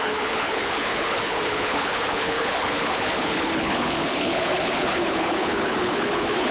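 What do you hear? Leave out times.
A pack of dirt-track stock cars racing, several engines running hard at once. The pitch rises and falls as cars pass and accelerate.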